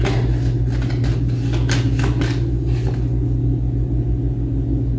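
Tarot cards being shuffled and handled, a few soft card snaps near the start and a small cluster about two seconds in, over a faint steady low hum.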